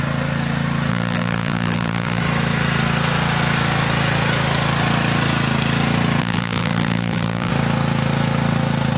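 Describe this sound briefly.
Small engine of a walk-behind rotary tiller (hand tractor) running steadily under load while it churns soil.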